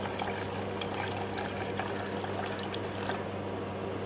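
Water being poured from a glass jug into a pressure cooker of boiling tamarind and mint liquid, over a steady low hum.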